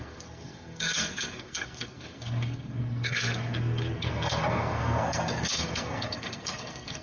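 Metal parts and tools clinking and knocking as a transmission is put back together, with a few sharp knocks about a half, three and five and a half seconds in over lighter clatter. A faint low hum runs through the middle.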